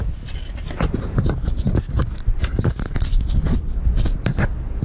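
Irregular clicks, knocks and scrapes of handling close to the microphone, several a second, over a low rumble.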